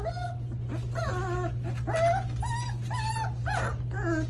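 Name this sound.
puppy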